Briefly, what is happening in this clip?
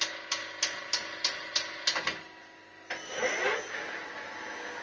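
CNC turret lathe running through its automatic cycle: steady motor and servo whine over mains hum as the carriage and turret move.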